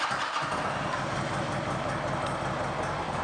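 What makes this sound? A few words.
motorcycle engine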